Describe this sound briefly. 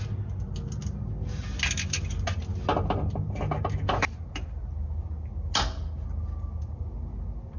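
Scattered metallic clicks and taps of a Torx driver working at the mounting screws of an ABS module (EBCM).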